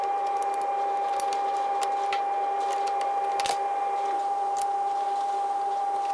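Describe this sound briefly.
A steady machine hum with a clear pitch.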